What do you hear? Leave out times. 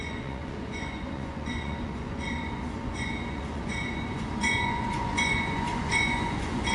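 BNSF freight train led by a GE C44-9W locomotive approaching at slow speed.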